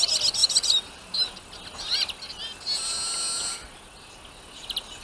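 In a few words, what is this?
finch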